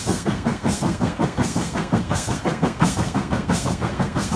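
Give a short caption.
LNER A4 Pacific steam locomotive 'Union of South Africa' running at speed, its exhaust beating rapidly and evenly.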